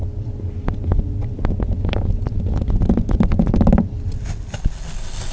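Kinetic sand crunching and crackling as it is crumbled and pressed in a glass jar: a dense run of small crackles over a low rumble. About three and a half seconds in it changes to a steady gritty hiss as a flat tool slides under the stamped sand layer.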